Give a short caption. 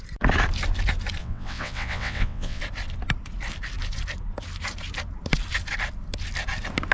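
Red chillies being ground into a wet paste with a hand-held stone on a flat boulder: repeated, irregular scraping and crushing strokes of stone on stone.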